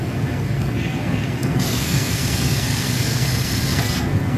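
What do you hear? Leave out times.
A small electric precision screwdriver unscrewing laptop motherboard screws, over a steady low rumble.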